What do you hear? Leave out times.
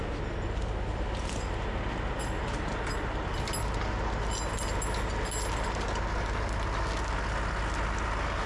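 Tractor engine of a Case Vestrum CVX running steadily under load while its Holzknecht HS850 forestry winch pulls logs in on the cable.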